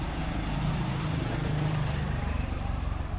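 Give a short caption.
Street ambience with a motor vehicle passing.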